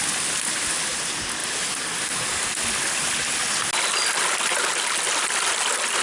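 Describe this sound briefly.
Shallow stream running over rock ledges.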